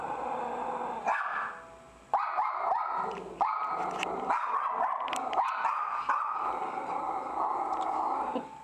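Two small dogs vocalizing back and forth: long, wavering calls mixed with yips and short barks, with a brief lull about one and a half seconds in and another near the end.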